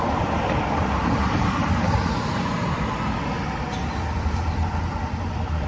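Low rumble of road traffic, swelling about two seconds in and again a little later.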